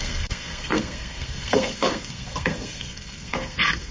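A metal spatula stirring a thin tomato curry sauce in a metal kadai, scraping and knocking against the pan about six times, with a light sizzle underneath. The hot water has just gone into the sauce.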